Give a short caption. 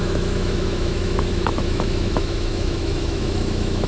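Car engine idling steadily, with a low hum and a few faint clicks over it.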